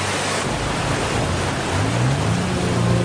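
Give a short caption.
Pickup truck, a Nissan Frontier, ploughing through deep floodwater on a road: a loud, steady rush of spraying water.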